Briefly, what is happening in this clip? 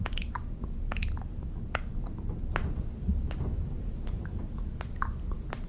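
Close-miked wet mouth sounds from licking: scattered tongue and lip clicks and smacks.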